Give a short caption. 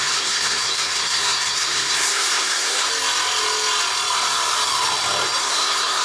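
Combination woodworking machine's circular saw running and cutting through a weathered plank fed by hand, a steady loud noise whose pitch wavers slightly as the load changes.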